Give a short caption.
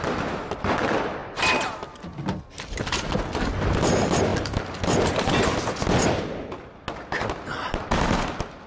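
Battle-scene gunfire: repeated rapid bursts of automatic rifle and machine-gun fire.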